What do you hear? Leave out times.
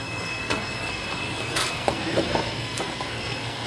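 SWF Model IT4 automatic tray former running, erecting trays at 12 a minute.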